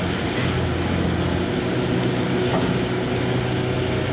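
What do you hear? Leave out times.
Heavy diesel engine of a Hitachi 670 LCH excavator running steadily under work.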